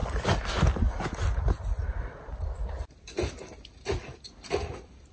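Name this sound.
footsteps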